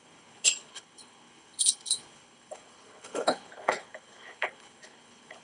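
A metal measuring spoon clinking and scraping against a ceramic bowl as sugar is scooped out and tipped onto flour: a scatter of short, sharp clinks, several of them close together about three and a half seconds in.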